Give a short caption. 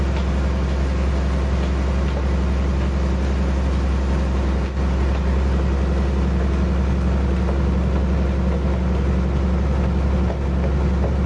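Band sawmill running steadily as it cuts lengthwise through a thick suar (rain tree) log, a constant loud machine hum with no pauses.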